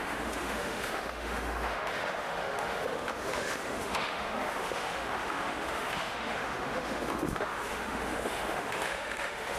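Hockey skate blades scraping and carving on the ice, with a few sharp clacks of sticks and pucks.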